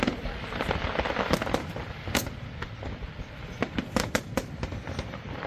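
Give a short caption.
Fireworks display: aerial shells bursting one after another, many sharp bangs and crackles over a continuous low rumble of booms.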